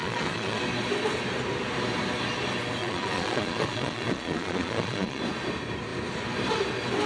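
Freight train tank cars rolling past: steady rumble and clatter of steel wheels on the rails.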